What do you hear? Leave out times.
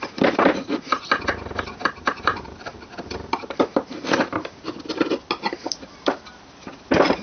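Bench chisel paring the joint faces of an ironbark bridle joint: faint, irregular scrapes and small clicks of the blade cutting hardwood.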